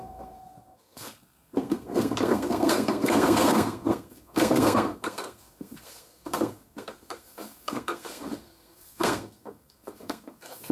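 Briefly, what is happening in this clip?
Plastic bumper cover being handled and pushed into place on a car's front end.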